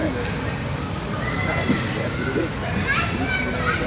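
Background voices, with children playing and calling in the distance.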